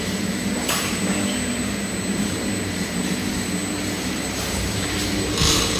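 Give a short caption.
Rice-noodle sheet coating machine running: a steady mechanical hum with low droning tones from its motor-driven conveyor belt and rollers, with a couple of faint clicks.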